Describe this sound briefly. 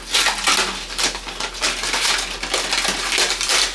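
Brown packing paper crinkling and tearing as it is pulled open by hand around a cardboard parcel, a quick irregular run of rustles and rips.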